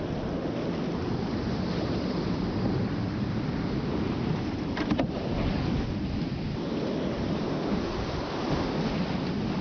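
Loud steady rush of whitewater rapids heard from a kayak running them, with water splashing and buffeting the microphone. A short sharp hit, such as a paddle striking, about five seconds in.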